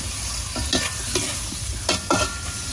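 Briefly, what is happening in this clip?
Chopped shallots, garlic and green onion sizzling in a metal wok, with a metal spatula scraping and clinking against the pan as it stirs.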